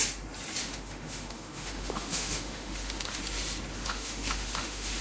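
Computer keyboard keys clicking at irregular intervals as a password is typed, over a steady low hum.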